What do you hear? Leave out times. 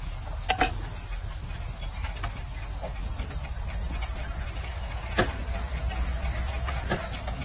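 A steady high-pitched insect chorus, with a few sharp, isolated clicks of a knife cutting over a clay mortar.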